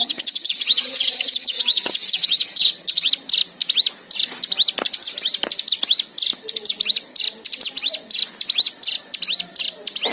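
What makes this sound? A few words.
prinia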